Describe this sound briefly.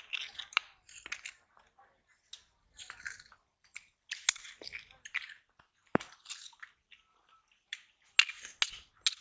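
Hand-held stone striking and grinding against a flat rock, crushing a snail's shell with sharp, irregular cracks and crunches.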